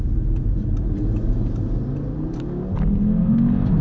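Audi TT RS's turbocharged five-cylinder engine pulling under acceleration, heard from inside the cabin. Its pitch rises steadily, and it gets louder about three seconds in as the throttle opens further.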